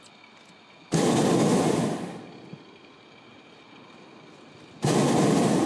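Hot air balloon's propane burner firing in two blasts about four seconds apart, each starting suddenly and running about a second and a half before dying away.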